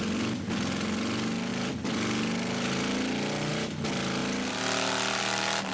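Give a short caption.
Harley-Davidson Milwaukee-Eight 114 V-twin, fitted with a 002 cam and a Dr. Jekyll & Mr. Hyde slash-cut variable exhaust, running and being revved. The engine note holds steady.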